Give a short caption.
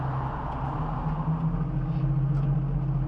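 A 1930s pre-war car's engine running steadily at idle.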